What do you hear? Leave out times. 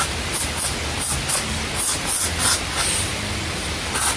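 Pencil sketching on a stretched canvas.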